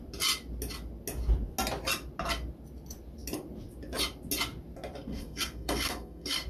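A cooking spoon clinking and scraping against a metal pan as food is stirred, in short irregular knocks a few times a second.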